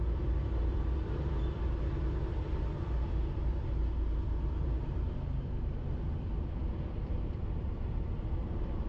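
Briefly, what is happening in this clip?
Lorry's diesel engine running at low speed, heard from inside the cab as the truck creeps along a ferry's vehicle deck.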